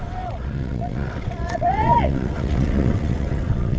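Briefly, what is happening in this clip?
Wind rushing over a helmet-mounted action camera and a low rumble of mountain-bike tyres rolling fast over a dirt trail, growing louder as the bike picks up speed. A few sharp clicks from the bike over bumps.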